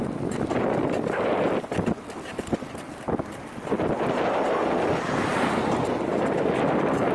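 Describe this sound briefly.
Strong headwind buffeting the microphone on a moving bicycle.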